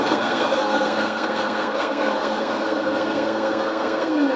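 Breville countertop blender running at a steady speed, chopping a whole shallot and garlic clove in a thin vinegar-and-water vinaigrette base. Near the end it is switched off and the motor's pitch falls as it spins down.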